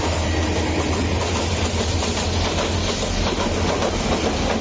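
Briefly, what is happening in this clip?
Bangladesh Railway passenger train passing at speed.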